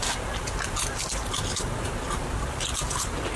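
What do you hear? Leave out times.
Homemade baked wheat-and-flaxseed tortilla chips crackling as they are broken and handled.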